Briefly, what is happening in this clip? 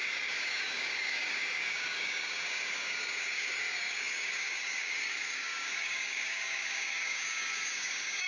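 ESU LokSound sound decoder in an HO-scale model of SNCF diesel locomotive 67338, playing a steady hissing diesel running sound through its small onboard speaker.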